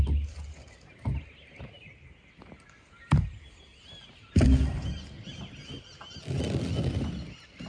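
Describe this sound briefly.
Burnt logs and branches being handled and dropped: a few heavy thuds.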